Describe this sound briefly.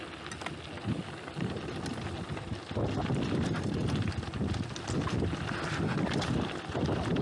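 Mountain bike rolling fast downhill on a loose gravel track, its tyres crunching over stones and the bike rattling, with wind buffeting the microphone.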